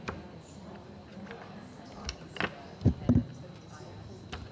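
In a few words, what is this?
cable handling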